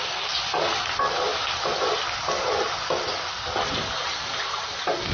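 Masala of ginger-garlic paste and ground spices sizzling in hot oil in a nonstick kadai, with a flat wooden spatula stirring and scraping it in repeated strokes.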